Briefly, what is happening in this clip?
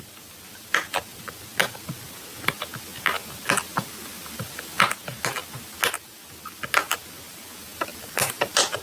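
Silicone pop-it fidget toy, its bubbles pressed in one after another by a finger.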